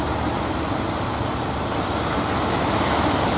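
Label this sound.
boat engine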